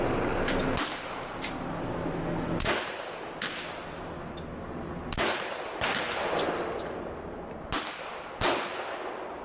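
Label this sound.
pistol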